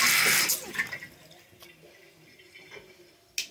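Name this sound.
water tap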